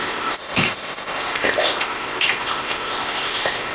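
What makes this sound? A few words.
child eating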